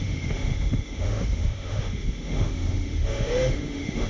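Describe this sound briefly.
Dirt bike engine revving up and down again and again on a single-track trail, played back at double speed, over a rough low rumble.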